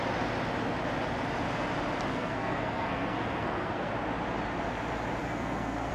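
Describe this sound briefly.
Semi-trucks driving past on the road.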